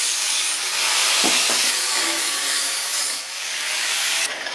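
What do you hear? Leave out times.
Angle grinder running under load against a metal bracket, grinding away material for clearance so the bracket can sit flat.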